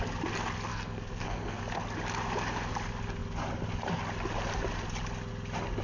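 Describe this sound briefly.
Water splashing and sloshing continually with many small sharp splashes, as a swarm of squid thrashes at the surface around a scoop net held at the side of an outrigger boat. A steady low hum runs underneath.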